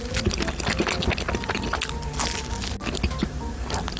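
Close-miked sounds of eating a cream-filled chocolate-brownie bagel: many small, irregular clicks and crackles of handling and chewing.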